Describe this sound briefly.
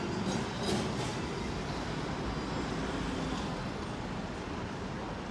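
City street traffic: cars driving past close by while a W8 class tram moves off down the road, the noise slowly fading as it draws away.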